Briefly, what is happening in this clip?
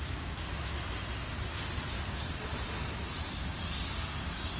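Freight train of oil tank cars rolling past, a steady low rumble of wheels on rail.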